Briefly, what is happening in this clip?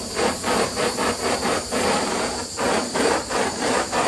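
Small handheld heat tool running with a steady hiss and a rapid flutter while it is passed over freshly poured epoxy resin.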